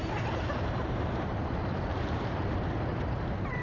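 Wind buffeting the ride-mounted microphone as the Slingshot capsule swings high in the air, a steady rushing rumble, with a short high laugh from a rider near the end.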